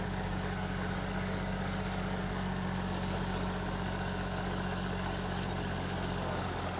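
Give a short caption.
John Deere 5050E tractor's three-cylinder diesel engine running steadily with a Jagatjit super seeder hitched behind.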